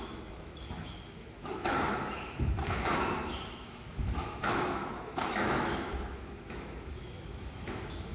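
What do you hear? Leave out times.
Squash rally on a glass court.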